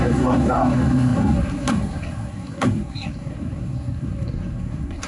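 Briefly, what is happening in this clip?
A vehicle engine running steadily, with short squeaks and clicks from a boat trailer's hand winch being cranked as the boat is pulled onto the trailer.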